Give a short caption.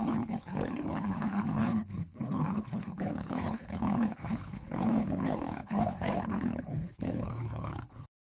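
A lion and a tiger roaring over and over as they fight, with hardly a pause.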